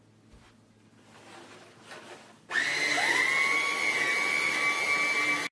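Hart 20-volt cordless stick vacuum's brushless motor switching on about three seconds in: its high whine rises quickly in pitch as it spins up, then holds steady and loud over the rush of air, and cuts off suddenly near the end.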